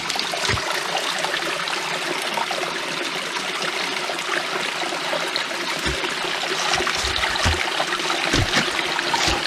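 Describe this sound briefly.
Small forest creek trickling and babbling, a steady running-water sound.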